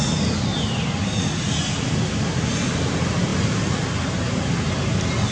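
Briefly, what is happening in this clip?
A steady low hum, like a distant engine.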